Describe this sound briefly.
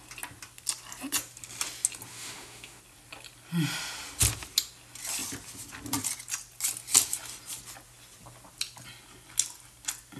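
Close-up eating of a chipotle wrap.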